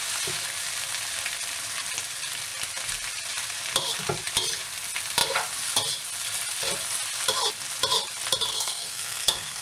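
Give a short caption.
Soaked rice noodles stir-frying in a hot wok: a steady sizzle with irregular scrapes and knocks as a metal slotted spatula tosses them against the wok.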